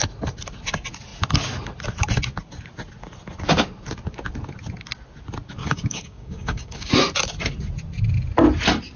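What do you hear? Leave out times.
Irregular scraping, rubbing and clicking of hand work with tools and materials.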